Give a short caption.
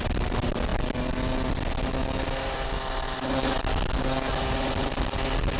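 Rotax 125 two-stroke kart engine heard from onboard under way, its pitch rising as it pulls out of corners and falling as it slows for the next.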